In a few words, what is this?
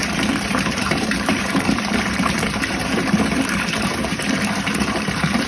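bathtub faucet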